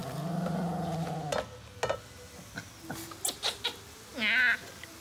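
A baby monkey gives one short, loud, warbling squeal about four and a half seconds in, with a few sharp clicks and taps before it.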